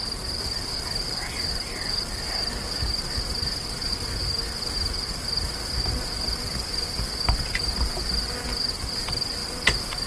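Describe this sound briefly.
A steady, high-pitched chorus of insects trilling without a break, over a low rumble, with a few brief knocks and clicks scattered through.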